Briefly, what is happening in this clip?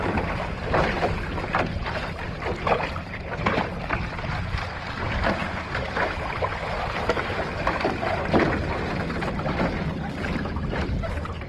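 Paddle strokes and water splashing around a one-person outrigger canoe moving through sea chop, the blade catching and splashing over and over with no steady beat.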